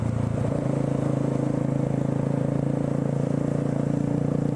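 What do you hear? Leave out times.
Motorcycle engine running steadily under the rider at moderate road speed.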